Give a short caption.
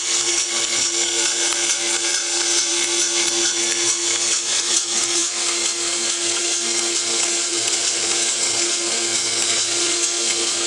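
Bucket milking machine running during goat milking: the vacuum pump's steady electric drone with fast, even ticking from the pulsation over it.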